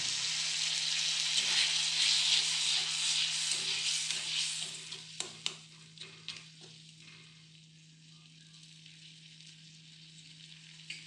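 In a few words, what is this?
frying food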